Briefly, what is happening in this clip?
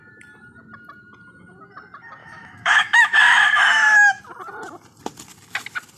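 Gamefowl roosters crowing.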